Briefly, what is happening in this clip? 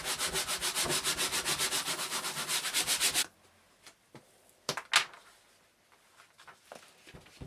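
A baren rubbed quickly back and forth over paper laid on a sheet of plywood, pressing a photocopy face-down onto the wood to transfer the image. The rubbing starts light.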